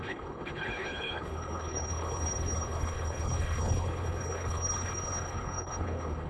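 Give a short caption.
Land Rover Defender 110 crawling at low revs over a log bridge.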